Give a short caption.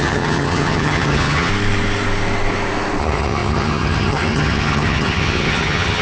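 Heljan OO gauge Class 33 model locomotive running along the track: a steady hum.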